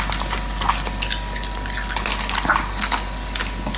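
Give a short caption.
A shih tzu and another small dog crunching and chewing dry kibble from their bowls: irregular, crisp crunches.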